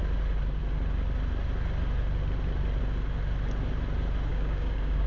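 Fishing boat's engine running steadily, a low, even hum.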